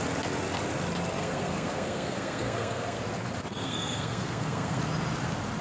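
Steady roadside traffic noise with a vehicle engine running, and a short high beep about halfway through.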